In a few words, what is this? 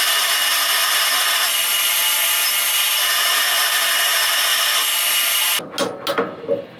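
lathe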